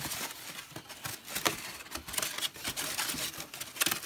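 Cardboard box and its white packing insert handled: irregular rustles, light scrapes and small knocks as the clock is worked out of the box, with the sharpest click about four seconds in.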